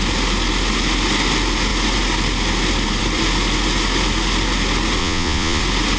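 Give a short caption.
Fairchild J44 turbojet running on a test stand: a loud, steady rushing roar.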